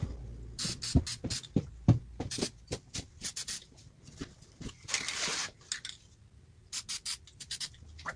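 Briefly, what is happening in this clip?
Aerosol spray-paint can hissing in a series of short bursts.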